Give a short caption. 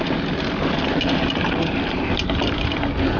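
Mountain bike riding over a dirt and rock trail: tyres rolling on the ground and the bike rattling, with many sharp clicks and knocks from bumps.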